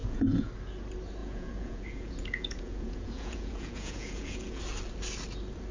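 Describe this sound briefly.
Close-up eating sounds of a person eating rice with mutton curry by hand: chewing, lip smacks and wet clicks coming irregularly, some sharper than others.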